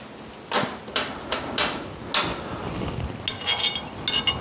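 Small steel parts clicking against a Yamaha F225 lower unit's drive shaft as a bearing and spacer are fitted onto it: about six sharp clicks, then light ringing metallic clinks near the end.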